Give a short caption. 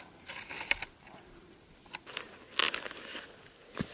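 Metal spade digging into grassy soil: irregular scrapes and crunches as the blade is driven into the turf and the earth is lifted and dropped.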